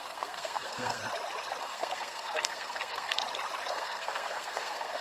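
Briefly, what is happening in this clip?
River water flowing through a gold sluice box, heard with the camera held underwater in the sluice: a steady rush of water with small scattered clicks.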